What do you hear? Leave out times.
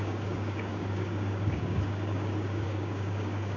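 Steady low mechanical hum with a faint even hiss, unchanging throughout, with a few faint soft taps.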